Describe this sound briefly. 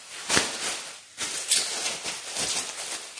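Thin plastic bag being opened out and handled, crinkling and rustling in irregular crackles.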